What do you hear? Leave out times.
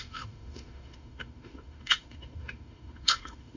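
A person chewing a mouthful of mustard-coated Skittles candies.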